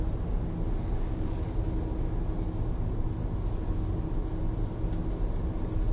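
Steady drone of ship's engine-room machinery, with several constant low tones, heard in the engine control room.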